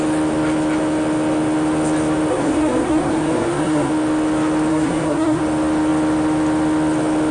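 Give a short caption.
Boeing 737 cabin noise heard from a window seat beside the engine: the turbofan's steady drone with a strong held hum and rushing airflow while the airliner climbs.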